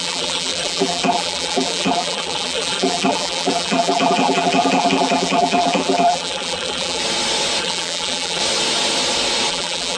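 Steam hissing steadily from a valve on a small model steam boiler. A quick run of metallic clicks and knocks comes from about three to six seconds in.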